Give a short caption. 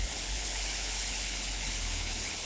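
S1 aggregate sliding and pouring off the tipped bed of a FAW J6P-350 dump truck in a steady hissing rush, over a low rumble from the running truck.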